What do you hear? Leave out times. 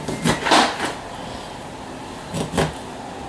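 A kitchen knife cutting through a lime and knocking on a wooden cutting board: several irregular knocks.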